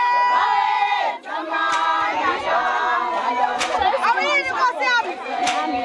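Group of women singing in chorus, with shouted calls and a high wavering cry about four to five seconds in.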